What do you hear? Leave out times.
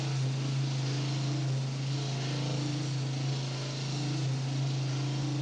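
Kalamazoo K26E 26-inch enclosed wet abrasive saw cutting metal.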